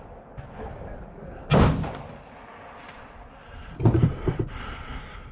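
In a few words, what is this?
rifle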